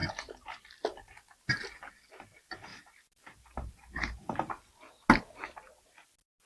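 Close-up eating sounds: two people chewing and smacking while mixing rice and roasted pork by hand on steel plates, a run of uneven soft clicks and rustles with one sharper click about four and a half seconds in.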